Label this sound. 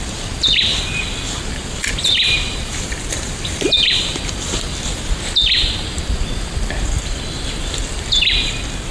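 bird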